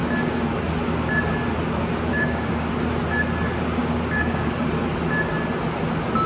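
Interval workout timer counting down: short high beeps about once a second, then a longer, lower beep near the end marking the start of the next interval, over a steady low hum.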